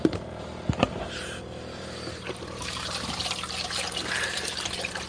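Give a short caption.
Water trickling and splashing in a bucket as a mesh eel keep-net holding live wild eels is lifted and handled.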